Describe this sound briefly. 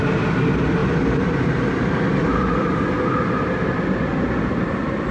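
Electric subway trains running.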